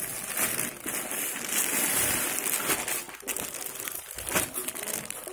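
Thin plastic crinkling and rustling as a plastic courier mailer and a clear plastic garment bag are handled, a steady crinkle broken by many sharp crackles.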